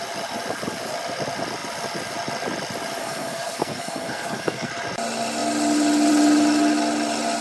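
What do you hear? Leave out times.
Wood lathe spinning a turned piece.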